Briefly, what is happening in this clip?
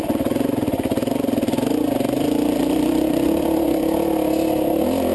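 Honda CRF450X's single-cylinder four-stroke engine running on a dirt bike, its pitch rising and falling as the throttle is worked on and off over rough ground.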